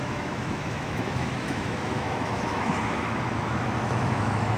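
Road traffic at a railroad crossing: car engines and road noise making a steady hum that grows louder near the end.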